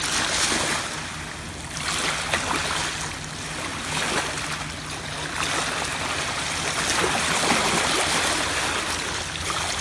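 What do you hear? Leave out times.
Small waves lapping and washing at the water's edge, swelling in uneven surges.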